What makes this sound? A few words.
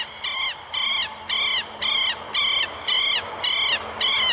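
river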